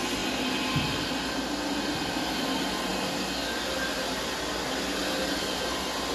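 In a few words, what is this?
carpet machine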